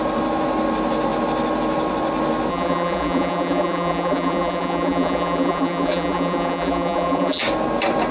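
A steady low background hum, with a few short scratchy strokes of a coloured pencil on paper near the end.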